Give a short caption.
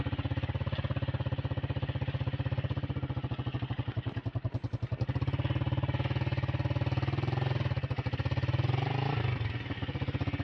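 Motorcycle engine running as the bike is ridden over a rough, muddy dirt track, its note rising and falling with the throttle a few times.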